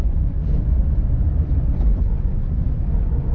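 Steady low rumble of engine and road noise heard inside the cabin of a van driving at speed on a highway.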